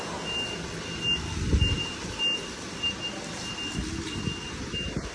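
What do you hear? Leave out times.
Isuzu box truck reversing: its back-up alarm sends out a steady series of high beeps over the engine running at low speed.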